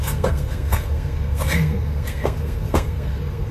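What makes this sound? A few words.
footsteps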